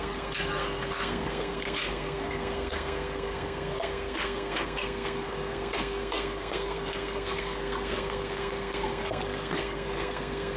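Chewing and mouth clicks from a man eating a pita with hummus and kebab: soft, irregular smacks and clicks, the loudest about three and a half seconds in, over a faint steady hum.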